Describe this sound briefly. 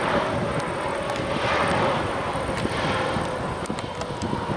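Airbus A321 airliner's jet engines on the landing roll, a steady rush of noise with a whine that slowly falls in pitch as the aircraft slows. Gusts of wind buffet the microphone.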